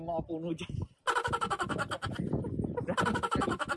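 A person's voice: a short held-pitch phrase, then after a brief break a long, fast-pulsing vocal sound.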